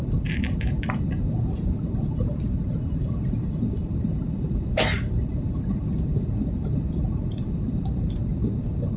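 Steady low rumble of a Boeing 737 MAX 8 airliner's cabin during descent, from engine and airflow noise, with a few faint clicks near the start and one short sharp noise a little past halfway.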